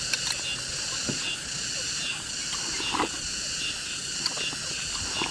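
Steady outdoor insect chorus, a dense continuous shrill drone, with a few brief sounds of people eating at the table: gnawing on chicken feet and slurping from a bowl.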